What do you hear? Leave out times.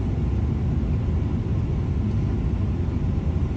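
Steady low rumble of engine and airflow noise inside the cabin of a British Airways Boeing 777-300 on its low approach to landing.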